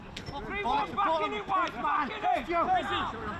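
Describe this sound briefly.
Footballs being kicked on a grass pitch, a few sharp thuds.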